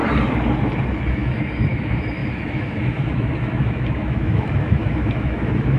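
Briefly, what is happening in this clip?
Steady traffic rumble with several vehicles passing by in turn, each swelling up and fading away.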